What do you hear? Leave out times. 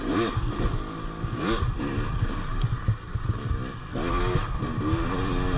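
Off-road motorcycle engine revving up and down over and over, with rattling and knocks from the bike on rough ground.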